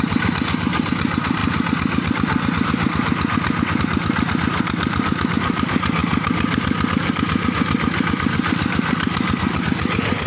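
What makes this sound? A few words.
tractor engine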